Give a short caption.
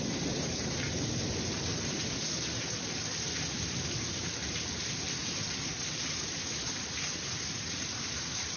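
Thunderstorm.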